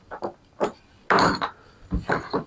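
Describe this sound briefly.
Casino chips clacking together as they are picked up and stacked on a craps table.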